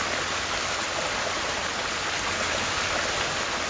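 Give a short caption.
Flowing stream water, a steady rushing noise.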